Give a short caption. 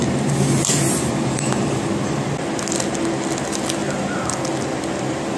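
Handling noise from a small toy bus model.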